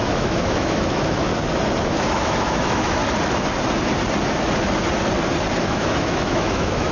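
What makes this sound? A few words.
jet aircraft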